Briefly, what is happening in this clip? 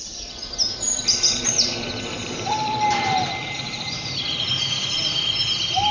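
Birds calling: many quick high chirps.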